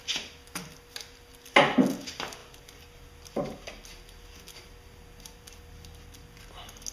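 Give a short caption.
A few short knocks and rubbing scuffs as a rubber coolant hose with a metal hose clamp is handled and worked onto a pipe on the engine.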